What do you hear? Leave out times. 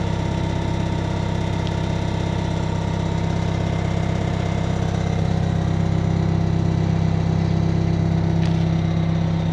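2007 New Holland C175 compact track loader's diesel engine running steadily.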